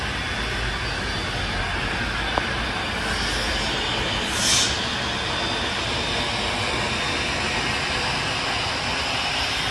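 Steady outdoor background noise, an even rumble and hiss of the kind distant traffic makes, with a brief swell of hiss about halfway through.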